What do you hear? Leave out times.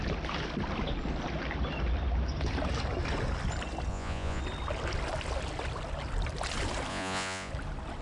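River water splashing and lapping against a plastic kayak's hull as it moves with the current, with short irregular splashes and a few louder stretches. Wind rumbles on the bow-mounted microphone throughout.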